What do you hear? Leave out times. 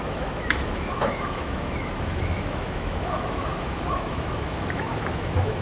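Outdoor garden ambience: a steady hiss of wind.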